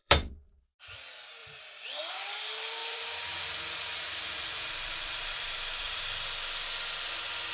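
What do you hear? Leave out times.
Two sharp knocks.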